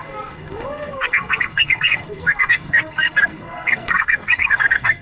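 Young yellow-vented bulbul (trucukan) calling in quick bursts of short, bright chirping notes. The bursts start about a second in and break off and resume three or four times.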